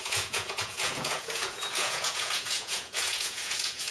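Heavy brown kraft paper being handled, rolled and scrunched, rustling and crinkling in a quick, irregular run of crisp crackles.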